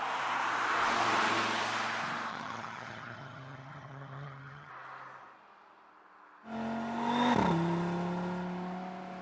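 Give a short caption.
Audi RS3 Sportback's turbocharged 2.5-litre five-cylinder engine and RS sports exhaust under hard acceleration.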